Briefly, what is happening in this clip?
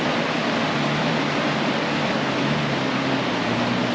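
Rushing mountain creek water, a loud steady noise.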